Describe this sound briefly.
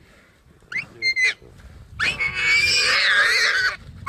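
Warthog screaming in distress while a leopard pins it down and bites into its chest.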